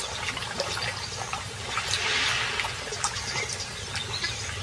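Impala drinking at a pool's edge: soft trickling and lapping of water with small wet clicks scattered throughout.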